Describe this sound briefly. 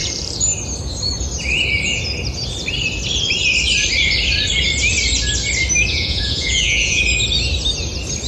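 Several songbirds singing and calling at once, a dense chorus of quick chirps and trills, over a faint low rumble.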